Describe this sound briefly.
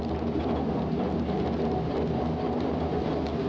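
Six-seat gondola cabin riding the haul rope past a line tower.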